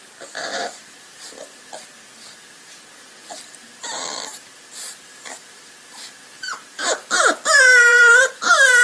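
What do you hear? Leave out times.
Beagle puppy whining and whimpering in high cries that fall in pitch.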